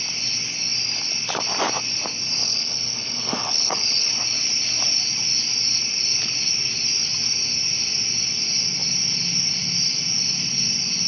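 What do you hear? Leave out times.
An insect, cricket-like, trilling steadily and high-pitched without a break. Over it come a few short hissy sniffs and sharp clicks as a dog noses at the bug on the carpet.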